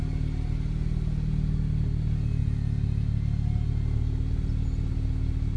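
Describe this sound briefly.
R53 Mini Cooper S's supercharged 1.6-litre four-cylinder idling through a one-ball (single-muffler) exhaust with a steady low drone.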